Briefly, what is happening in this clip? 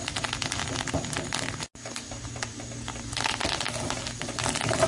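Wooden spatula stirring and scraping crumbled egg yolks around a cast iron skillet, giving irregular scrapes and short crackles. The yolks are being cooked down toward charring to render egg yolk oil.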